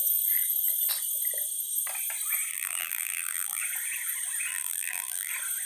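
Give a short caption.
Steady high-pitched drone of rainforest insects.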